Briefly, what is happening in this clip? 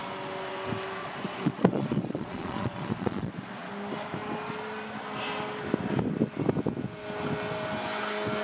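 A 70-inch Slick radio-control aerobatic airplane flying overhead. Its motor and propeller give a steady note that shifts up and down in pitch several times with throttle and manoeuvres, with intermittent buffeting on the microphone.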